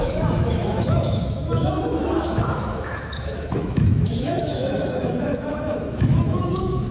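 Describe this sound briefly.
Basketball being dribbled and bounced on a gym floor amid players' shouts and chatter, echoing in a large indoor hall.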